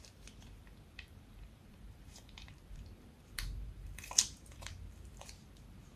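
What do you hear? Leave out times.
Thin plastic piping bags crinkling and crackling in the hand as slime is squeezed out of them: scattered small crackles.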